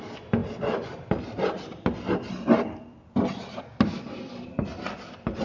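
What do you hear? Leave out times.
Chalk scraping on a blackboard as words are written, broken by several sharp taps of the chalk against the board.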